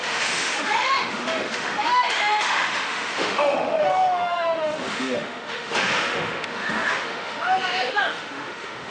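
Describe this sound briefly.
Ice hockey play echoing in a rink: sharp knocks of sticks and puck against the ice and boards, with indistinct shouting from players and onlookers.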